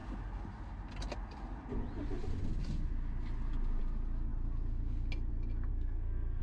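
Road and engine noise inside a moving motorhome's cab: a steady low rumble that evens out about halfway through.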